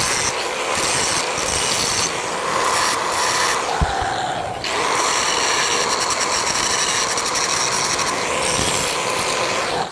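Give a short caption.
Electric angle grinder running with its abrasive disc grinding steel from a used car spring, a continuous high whine and grinding rasp.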